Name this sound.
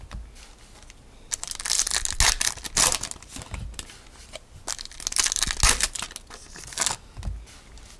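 card pack wrapper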